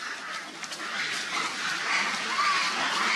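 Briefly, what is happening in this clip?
Long-tailed macaques calling.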